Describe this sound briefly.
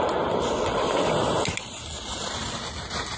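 Butane torch lighter held to burning black snake fireworks.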